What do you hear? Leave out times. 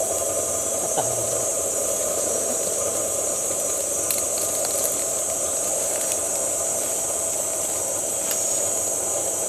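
A steady drone of tropical forest insects: a high, constant hiss over a lower steady hum, with a few faint clicks.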